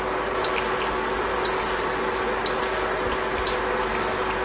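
Blue silicone spatula stirring oiled, spice-coated raw chicken wings in a ceramic baking dish: soft, wet squishing with scattered faint clicks and scrapes against the dish.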